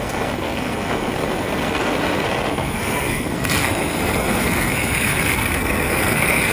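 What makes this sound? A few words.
wind noise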